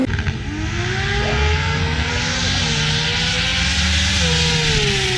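Toyota Supra's turbocharged 2JZ inline-six engine on a drag-strip pass. Its note climbs, falls back at about two and a half and about four and a half seconds in as it shifts, then keeps pulling. Under a second of a steady engine note cuts off abruptly at the start.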